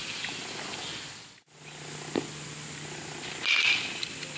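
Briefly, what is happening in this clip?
Baseball bat striking pitched balls during batting practice.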